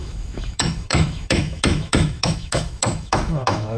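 A hammer striking a joint of the wooden hut frame. About ten even blows, roughly three a second, start about a second in.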